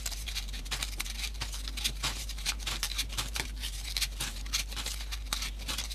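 Folded paper triangle modules of 3D origami being slotted into place by hand: irregular crisp paper rustles and small clicks, several a second, as the pieces are pushed together and the model is turned.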